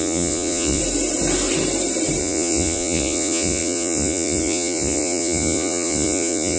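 Commercial gas wok range running: water pouring steadily from the range's faucet into a pot, over the steady hiss of the burners. A low throb pulses about three times a second underneath.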